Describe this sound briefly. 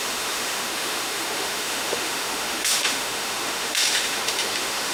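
Running stream water under everything.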